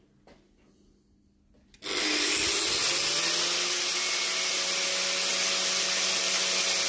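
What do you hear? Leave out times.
Small electric power tool cutting through a part with a harsh, hissing grind.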